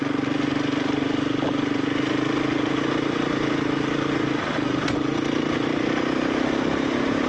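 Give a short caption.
KTM 350 EXC dual-sport motorcycle's single-cylinder four-stroke engine running under way at a fairly steady speed, its note rising and falling a little with the throttle, over steady wind and road noise.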